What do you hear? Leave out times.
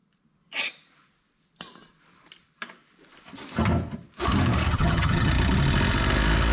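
A few short knocks and handling sounds.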